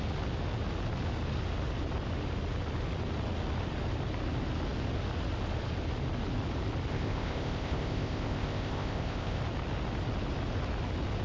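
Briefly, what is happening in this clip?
Luscombe light airplane in level flight, heard from a wing-mounted camera: a steady low drone of engine and propeller under the rush of air over the camera, unchanging throughout.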